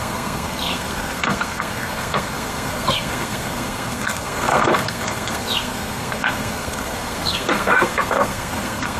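Scattered sharp clicks and taps of parts being handled at the back of an Acura RDX's top-mounted intercooler, with a short rattling cluster about halfway through and a quick run of clicks near the end.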